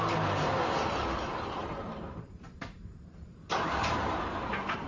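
Electric winch motor running as it spools the line in, cutting out about half a second in and winding down over the next two seconds. A few clicks follow, then a sudden short burst about three and a half seconds in that fades over a second.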